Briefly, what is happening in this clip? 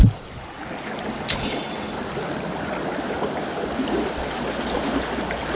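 Steady rush of flowing stream water.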